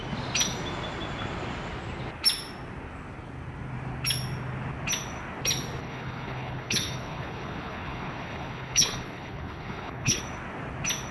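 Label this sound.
woodpecker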